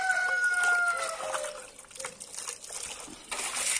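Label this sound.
rooster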